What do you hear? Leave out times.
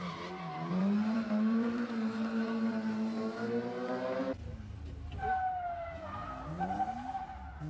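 Car engine revving up and down hard while the car drifts around cones, tyres skidding and squealing.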